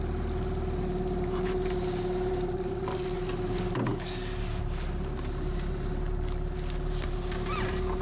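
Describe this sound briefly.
Boat motor running steadily, a constant hum with one held tone.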